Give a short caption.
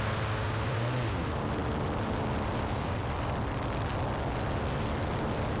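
Model airplane engine running, heard from a camera on the plane's wing, with wind buffeting the microphone.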